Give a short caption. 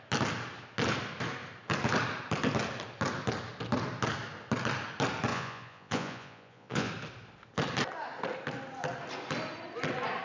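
Basketballs bouncing on a gym floor.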